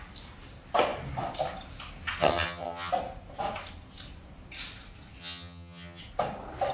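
Irregular clacks of plastic draughts pieces being set down on boards and chess-clock buttons being pressed at blitz games around the hall, the sharpest about half a second in and again about two seconds in.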